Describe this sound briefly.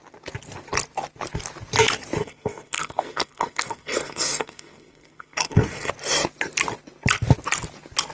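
Close-miked chewing of rice and curry with fatty pork.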